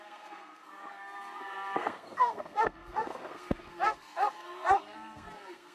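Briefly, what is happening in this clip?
A mob of calves bawling, many calls overlapping.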